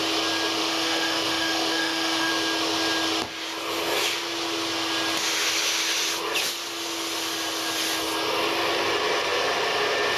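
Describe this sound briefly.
Nilfisk GM80 canister vacuum cleaner running steadily, with a full dust bag, its motor giving a constant whine over the rush of air.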